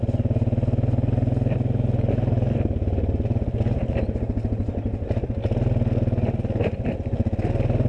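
ATV engine running steadily under the rider, dipping briefly a few times as the throttle eases, with a few sharp knocks and rattles over the rough trail.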